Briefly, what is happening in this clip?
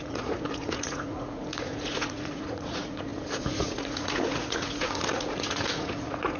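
Eating a chicken shawarma: irregular soft crunching bites and chewing mouth sounds, with a faint steady hum underneath.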